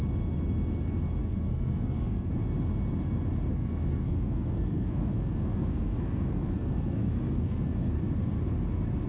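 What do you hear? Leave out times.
Airliner cabin noise: a steady, loud, low rumble of jet engines and rushing air heard from inside the passenger cabin, with a few faint steady high tones over it.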